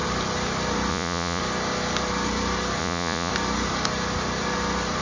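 A steady low mechanical hum, like an engine or generator running, with a few faint clicks.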